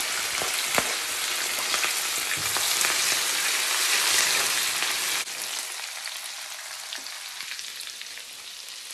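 Chopped spring onions sizzling in hot oil in a wok as a wooden spoon stirs them. The sizzle is loud and crackling for about six seconds, then drops suddenly and carries on quieter, fading.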